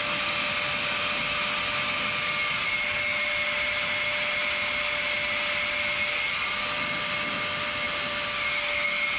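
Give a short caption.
An 1800 W vacuum cleaner motor in a homemade PVC-pipe blower runs with a steady high whine over rushing air.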